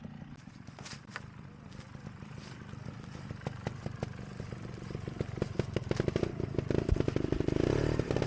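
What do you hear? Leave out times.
Trials motorcycle engine revved in repeated short bursts, the revs rising and falling as the bike picks its way over rocks, with clatter and knocks of the bike on rock.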